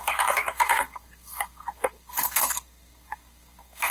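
Typing on a computer keyboard: a quick run of key clicks in the first second, then a short burst of a few keystrokes about two and a half seconds in.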